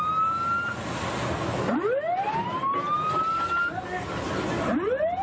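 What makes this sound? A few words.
siren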